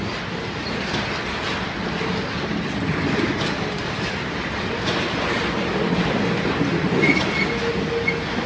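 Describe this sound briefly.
A freight train of loaded flat wagons rolling past, steel wheels running on the rails with a steady low whine.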